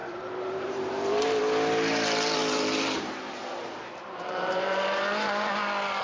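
A high-performance car accelerating hard. Its engine note climbs, drops sharply at an upshift just before the middle, climbs again and drops at a second upshift late on.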